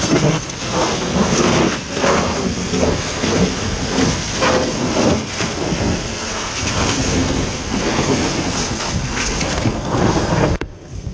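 Loud, rough rumbling noise of a burning building and the fireground, heard close on a firefighter's helmet camera while he climbs an aluminium ladder. Hands and boots knock on the rungs. The noise drops sharply about a second before the end.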